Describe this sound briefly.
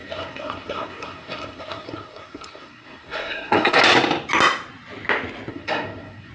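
Cooked chickpeas tipped from a metal pot into a pan of curry.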